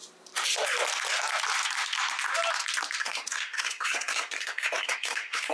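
A small group applauding, starting about half a second in and thinning out toward the end.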